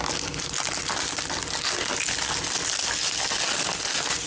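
Packaging on a Blu-ray case crinkling and rustling as it is handled and opened: a dense, scratchy rustle made of many small crackles.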